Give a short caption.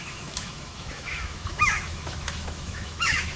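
Birds calling outdoors.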